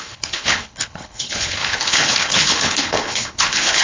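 Gift wrapping paper rustling, crinkling and tearing as a present is unwrapped by hand, in irregular crackles and rips.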